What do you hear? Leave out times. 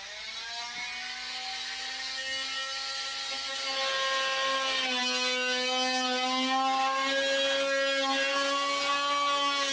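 Milwaukee power saw cutting a shallow trench in a plywood wall panel.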